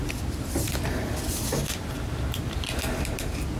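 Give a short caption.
A trading card in a soft plastic sleeve being slid into a rigid plastic top loader and handled: faint, irregular clicks and light scrapes of plastic against plastic.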